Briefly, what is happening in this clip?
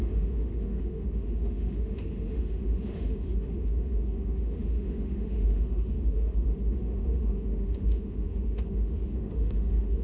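Cabin noise inside an Airbus A320neo taxiing after landing: a steady low rumble from its CFM LEAP-1A engines at idle and the wheels rolling over the taxiway, with faint scattered clicks.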